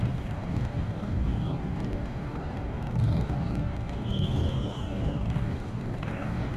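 Indoor volleyball play over a steady low rumble: the ball is struck once with a sharp smack about two and a half seconds in, followed by a couple of lighter knocks and short sneaker squeaks on the wooden court.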